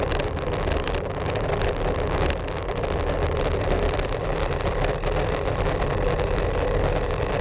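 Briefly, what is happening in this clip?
Steady rush of wind over a bicycle-mounted action camera's microphone, with tyre and trail rumble from a moving bicycle and frequent small clicks and rattles throughout.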